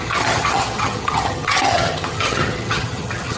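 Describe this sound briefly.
A dog chewing a small treat: faint, irregular little crunches and clicks.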